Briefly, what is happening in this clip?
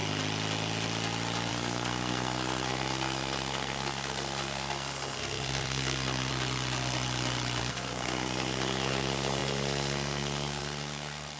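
BMW R1150R Rockster's boxer-twin engine running at road speed, its pitch drifting up and down as the revs change.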